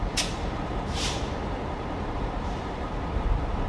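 EMD SD38AC diesel locomotives running at a standstill with a steady low rumble. Two short hisses come through about half a second and just over a second in.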